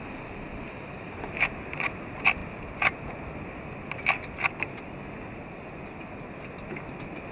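Steady rushing noise of a boat on open water, with a run of sharp knocks and slaps from about one and a half to four and a half seconds in and one more near the end.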